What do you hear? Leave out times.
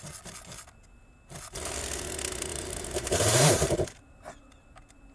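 Two-stroke gas chainsaw being pull-started.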